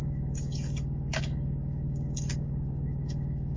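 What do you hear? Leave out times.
Shell being peeled by hand off a hard-boiled egg.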